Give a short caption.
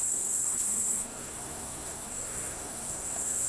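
Insects stridulating.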